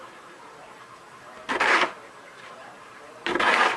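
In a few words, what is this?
snow shovel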